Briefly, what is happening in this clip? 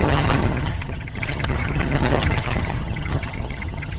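Mountain bike ridden down a dirt forest trail, heard from a helmet camera: wind rushing over the microphone, tyres on dirt and the bike rattling and clicking over bumps.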